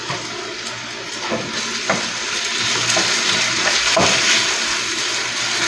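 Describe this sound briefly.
Ground meat frying with garlic and onion in a non-stick wok, sizzling while a wooden spatula stirs it, with many small scrapes and taps of the spatula on the pan.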